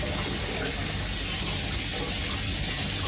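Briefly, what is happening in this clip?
Kitchen tap running steadily into a stainless steel sink as hands are washed under the stream.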